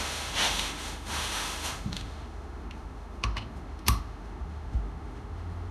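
Screw clamp on a small metal vessel being worked by hand. There is a noisy hiss for about two seconds, then a few scattered metallic clicks and taps, the sharpest about three and a half seconds in.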